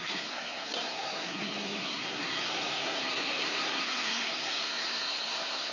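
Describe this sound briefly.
Jeep Cherokee XJ's engine revving up and down as it claws through deep sand with its wheels spinning.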